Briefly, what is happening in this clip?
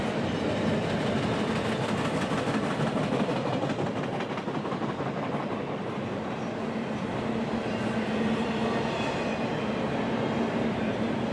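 Double-stack intermodal freight train's loaded well cars rolling past at close range: a loud, steady rush of steel wheels on rail over a low hum.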